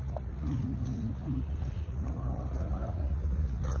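English bulldog puppy vocalizing while rolling on her back: a wavering, whiny grumble about a second long starting about half a second in, followed by softer breathy snuffling.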